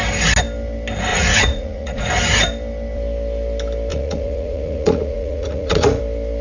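Three rasping strokes about a second apart, a hand abrasive tool scraped across a part, followed by a few light clicks. A power tool's steady whine is heard briefly at the start and again near the end, each cut off abruptly.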